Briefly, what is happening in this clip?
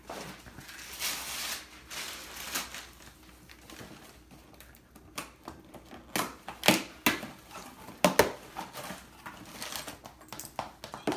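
Wrapping paper rustling as a gift is unwrapped.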